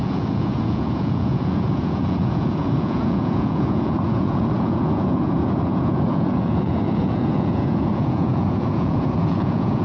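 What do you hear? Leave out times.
Muddy floodwater torrent rushing down a mountain valley.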